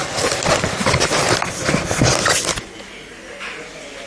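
A cardboard shipping box and its packing being handled by hand: a quick run of knocks, scrapes and rustles that stops about three seconds in.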